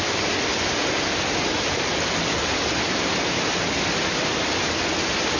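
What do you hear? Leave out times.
Muddy arroyo swollen with runoff from heavy rain, its fast water rushing over rocks in a steady, loud rush.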